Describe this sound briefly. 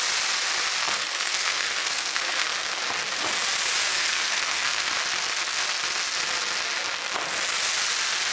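Castillo fireworks going off: rockets rising with a loud hiss in repeated waves, mixed with crackling and sharp pops.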